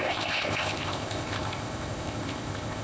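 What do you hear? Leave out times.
Shallow, clear creek water trickling over a rocky bed.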